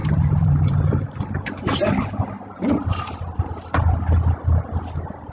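Chewing and mouth noises close to a handheld microphone as a crispy grilled apple turnover is eaten, with scattered small clicks and low rumbles near the start and again about four seconds in.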